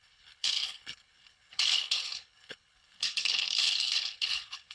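Small pebbles clattering into the carved hollows of a wooden sungka board as a player drops them one per hole while sowing. Three bursts of clatter, the last the longest.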